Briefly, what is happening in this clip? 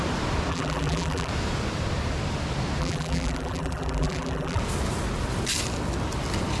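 Steady rushing outdoor noise, strongest in the low range.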